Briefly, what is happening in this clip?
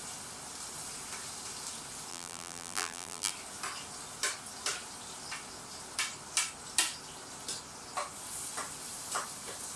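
Garlic and onion going into hot cooking oil in a pan.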